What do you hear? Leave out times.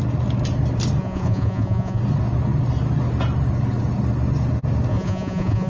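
Dals, cumin and mustard seeds and dried red chilies frying in a small pan of hot oil for a tempering.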